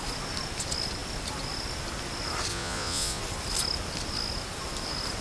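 High-pitched insect chirring: a steady note that dips and comes back every second or so, with a few light clicks over it.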